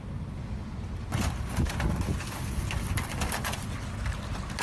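Wind rumbling on the microphone, with rustling and knocking of storm debris being handled, and a loud scrape near the end as a worker carries a large piece of tornado debris past.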